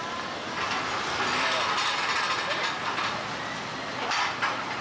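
Busy street-market ambience: a steady hubbub of voices and passing traffic, swelling for a couple of seconds, with two sharp clinks or knocks near the end.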